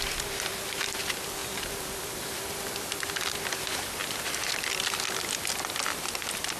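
Paper pollination bag crinkling and rustling in short irregular bursts as it is gathered around a corn cob and clipped shut with a wooden clothespin, over a faint steady hum.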